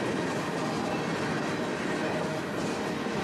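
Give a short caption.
Freight cars of a long CN train rolling past close by: steel wheels running and clattering over the rails in a steady, unbroken stream, with thin high wheel squeal over it.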